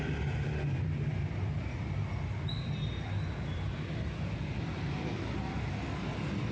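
Steady low rumble of motor traffic and engines, an even wash of noise with no words, and a brief thin high tone about two and a half seconds in.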